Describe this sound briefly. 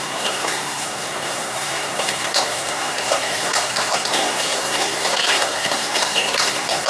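Egg fried rice sizzling in a wok over a gas flame. A metal ladle scrapes and clacks against the wok in quick, irregular strokes.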